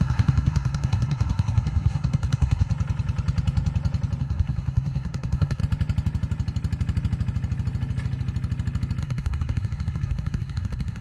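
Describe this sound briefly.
Quick G1000 hand tractor's single-cylinder diesel engine running steadily under load while it ploughs wet, sticky paddy mud, with the rapid pulse of a single-cylinder engine.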